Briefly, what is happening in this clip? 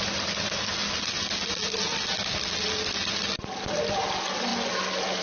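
Unniyappam batter frying in hot oil in the cups of a paniyaram pan on medium heat: a steady, crackling sizzle.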